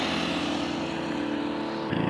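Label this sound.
mini bike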